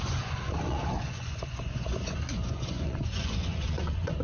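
Weeds and grass rustling as a hand pushes through them, with a few sharp clicks of stems and leaves near the end, over a steady low wind rumble on the microphone.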